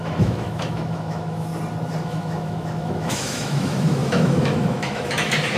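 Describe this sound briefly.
Interior of a moving subway car: the train's steady low hum.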